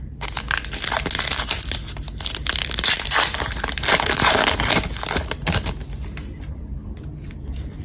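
A trading card pack's wrapper being torn open and crinkled for about five seconds, followed by a few fainter clicks and crinkles.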